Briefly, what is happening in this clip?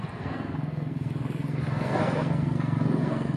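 Small waves washing on a sandy shore.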